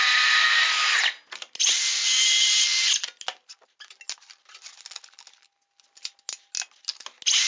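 Cordless plunge-cut circular saw running and cutting through MDF board along a guide rail, three short cuts in a row, each a dense whining hiss. Short clicks and knocks come between the cuts.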